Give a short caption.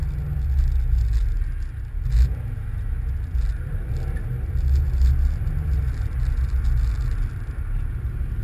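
Steady low engine rumble from a stopped car with its engine running.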